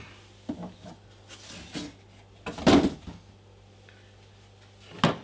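A cardboard box and a plastic leaf blower housing being handled and set down: a few separate knocks and short scrapes, the loudest about two and a half seconds in and a sharp knock near the end.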